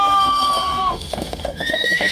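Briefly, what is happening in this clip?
Horses galloping, a dense rapid clatter of hoofbeats.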